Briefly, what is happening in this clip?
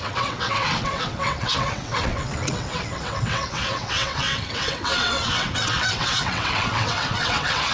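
A greater flamingo colony calling: a continuous chorus of overlapping honks and chatter from many birds.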